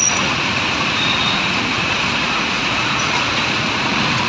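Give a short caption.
Steady, quiet outdoor background hiss with no distinct event.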